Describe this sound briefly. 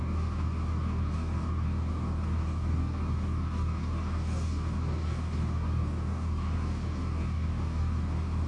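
The Cummins ISC inline-six diesel of a 2002 Blue Bird CS transit bus, running at one steady engine speed, heard from inside the passenger cabin. A steady higher whine sits over the low engine drone.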